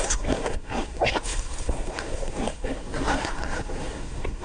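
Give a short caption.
Close-up crunching as chunks of hard frozen ice are bitten and chewed: a dense, continuous run of sharp cracks and crackles.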